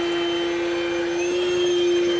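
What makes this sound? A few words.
air pump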